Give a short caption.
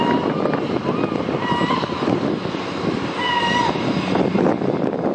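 A floatplane's propeller engine drones steadily as it climbs away.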